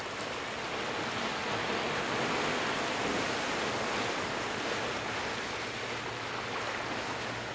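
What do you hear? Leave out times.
Ocean surf breaking against shoreline rocks: a continuous wash of water that swells and falls with each wave.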